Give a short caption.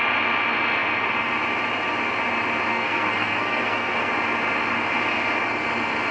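Two planetary stand mixers, an Arno Super Chef 750 W and a Walita RI7922 800 W, running together at top speed, their balloon whisks beating cooked egg whites and sugar into meringue close to stiff peaks. A loud, steady motor whine with a high tone over it.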